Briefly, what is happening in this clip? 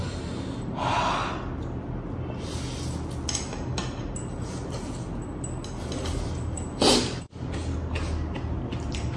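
A person eating noodles: a metal fork clinking and scraping on a steel platter, with slurping and chewing in short, irregular bursts.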